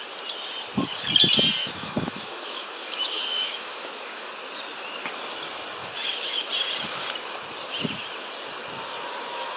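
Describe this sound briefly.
Steady high-pitched drone of insects, with a few short chirps here and there and a few low thumps.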